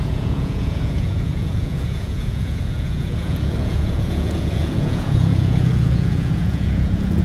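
A motor vehicle's engine running steadily, growing louder about halfway through.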